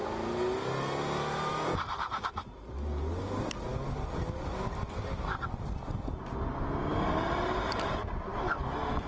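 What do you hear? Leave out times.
Ford Mustang EcoBoost's 2.3-litre turbocharged four-cylinder engine accelerating hard with tyre and road noise.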